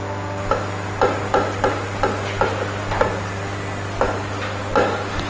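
Writing strokes on a board: a string of short, irregular ticks and scrapes as the letters of a heading go down, over a steady low electrical hum.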